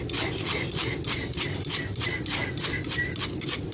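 Fire steel (ferrocerium rod) being scraped hard and fast with a striker, about six quick scrapes a second, throwing sparks onto feather-stick shavings to light a campfire.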